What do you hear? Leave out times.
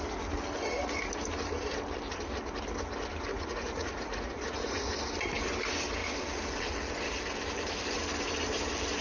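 Mutton frying in oil in a pot (the bhuna stage, fried until the oil separates), sizzling steadily. A spoon scrapes and clinks against the pot as the meat is stirred.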